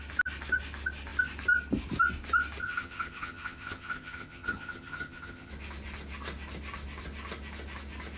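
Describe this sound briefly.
Air pump inflating something.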